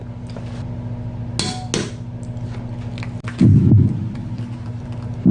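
Balut egg knocked against the table to crack its shell: two light clicks about one and a half seconds in, then dull knocks near four seconds and again near the end, over a steady low hum.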